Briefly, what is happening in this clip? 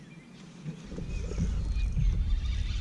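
Songbirds chirping over a quiet lakeshore, many short falling notes.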